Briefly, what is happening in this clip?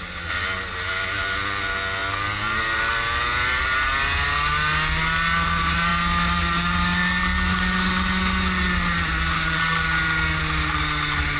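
Racing kart's engine on board at speed, its revs rising and falling again and again, with wind rumbling on the microphone.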